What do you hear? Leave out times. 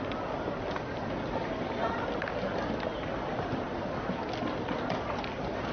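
Wooden chess pieces being set down on the board and the chess clock's buttons being pressed during a fast blitz game.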